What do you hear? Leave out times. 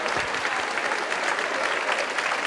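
Audience applauding, with scattered voices over it, slowly dying down.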